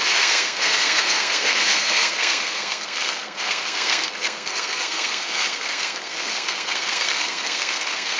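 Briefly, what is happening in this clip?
Heavy rain hitting a car's windshield and roof, heard from inside the moving car as a dense, steady patter of drops over the hiss of tyres on the wet road.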